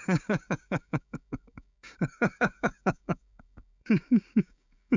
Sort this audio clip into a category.
Sound effects > Human sounds and actions